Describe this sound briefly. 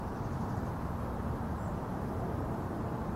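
Steady low rumbling outdoor background noise in a grassy meadow.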